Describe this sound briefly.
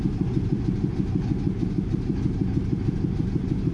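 Sri Lanka Railways Class M4 Canadian-built diesel locomotive's engine running at idle, heard close up by the engine hood: a loud, steady, evenly pulsing beat.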